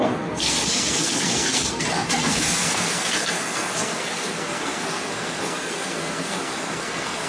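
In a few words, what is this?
water tap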